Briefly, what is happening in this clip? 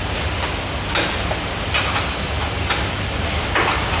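Wascator FOM 71 laboratory washing machine running.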